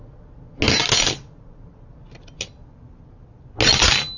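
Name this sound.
knife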